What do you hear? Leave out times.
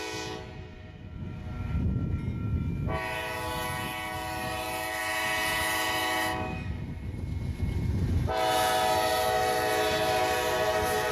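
Freight train cars rumbling past on the rails.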